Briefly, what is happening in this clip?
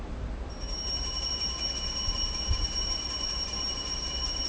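Altar bells rung without a break during the elevation of the chalice, marking the consecration.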